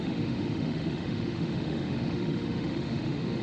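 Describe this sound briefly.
Steady cabin noise of an Airbus A320-family airliner in its climb: jet engines running and air rushing past the fuselage, heard from a seat over the wing, with a steady hum through it.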